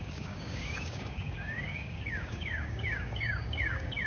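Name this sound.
songbird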